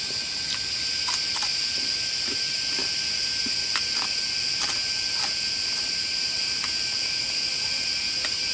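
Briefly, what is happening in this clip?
Steady chorus of insects, crickets or cicadas, made of several shrill held tones.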